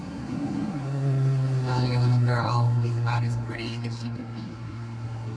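A steady low motor hum, the loudest thing present, which drops to a lower pitch about half a second in and then holds steady, with a woman's voice over it.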